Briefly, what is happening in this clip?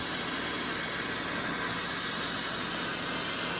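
CNC fiber laser cutting steel plate.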